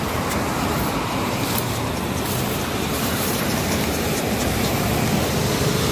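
Steady road traffic noise from cars passing on the street.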